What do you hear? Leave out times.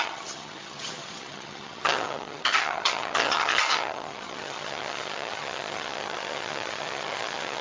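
Shallow mountain stream rushing over stones.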